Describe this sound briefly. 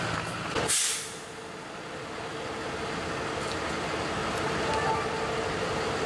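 Diesel tow truck engines running, with a few short air-brake hisses.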